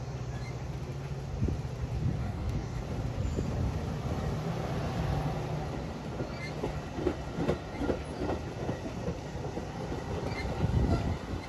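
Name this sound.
train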